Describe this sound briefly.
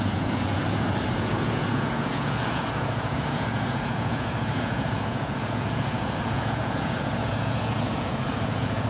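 Freight train diesel locomotives running steadily, heard from a car driving alongside, mixed with road noise. The sound is a loud, even drone with no change in pace.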